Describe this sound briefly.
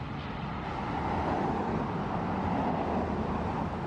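Embraer EMB-120 twin turboprop landing. Its propeller and engine drone falls in pitch as it passes over the threshold and touches down.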